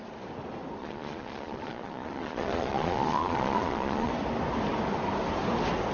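Steady rushing noise with a faint engine-like hum, getting louder about two and a half seconds in: a vehicle engine running.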